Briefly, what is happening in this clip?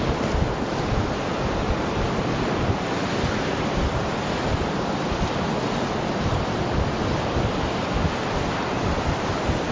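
Ocean surf breaking and washing up the sand around concrete pier pilings, a steady rushing wash, with wind buffeting the microphone.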